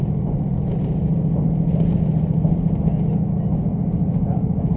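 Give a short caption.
Diesel railcar heard from inside the cabin.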